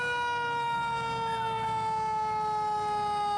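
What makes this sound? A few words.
siren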